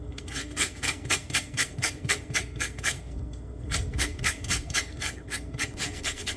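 Orange peel being zested on a small handheld metal grater: quick, regular scraping strokes, several a second, with a short pause just past the middle.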